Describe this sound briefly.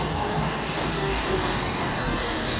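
Portland Streetcar running past on its rails.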